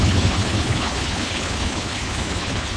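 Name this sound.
rainstorm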